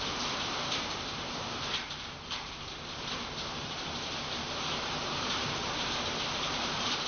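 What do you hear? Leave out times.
Refrigerator shredding and crushing line running: a loud, dense clatter over a steady low motor hum, dipping briefly a few times.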